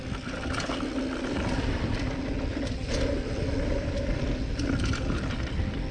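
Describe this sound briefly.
Yeti SB95 mountain bike rolling fast down a dry, loose dirt trail: a steady rumble of tyres on dirt and wind on the chest-mounted camera, with scattered clicks and rattles from gravel and the bike.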